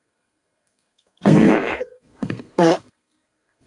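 Audio of a short meme video playing back: a string of short, loud, low-pitched blasts. The first and longest comes about one and a half seconds in, two quick shorter ones follow, and another starts at the very end.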